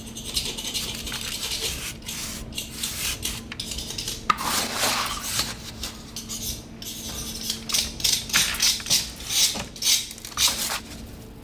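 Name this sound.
trowel scraping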